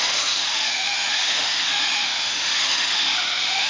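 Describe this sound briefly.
Toy RC Formula car driving over a hard floor.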